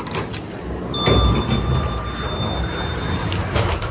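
KONE MonoSpace lift's automatic sliding doors working: a few clicks, a low rumble and a steady high whine lasting about two seconds.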